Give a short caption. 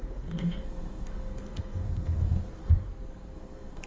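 Typing on a computer keyboard: irregular short runs of key clicks, mixed with dull low thumps.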